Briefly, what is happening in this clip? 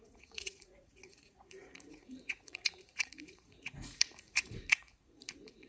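Cat licking a Churu puree treat straight from its squeeze tube, up close: rapid, irregular little wet tongue clicks and lip smacks.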